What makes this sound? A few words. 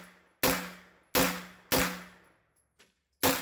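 pistol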